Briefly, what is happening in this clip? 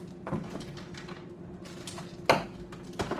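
Ice cubes clinking and knocking in a freezer ice bin as a hand digs into it: scattered clicks and knocks.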